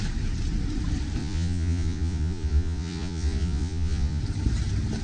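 Steady low rumble of motorboat engines on the canal.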